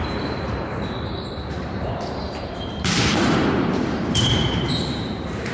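A volleyball being hit and bouncing in a large sports hall. One sharp, loud smack comes about two and a half seconds in and echoes around the hall, followed by two lighter impacts.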